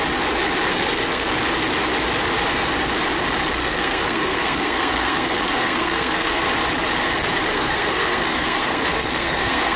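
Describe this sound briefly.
Steady rush of wind and tyre rumble from an engineless gravity racer rolling fast down asphalt, with a steady high whine running through it.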